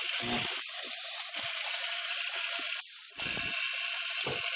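Automatic cap nut welding machine running: its vibratory bowl feeders buzz steadily, rattling the nuts along the feed tracks. Several dull knocks come from the machine cycling, two close together near the end.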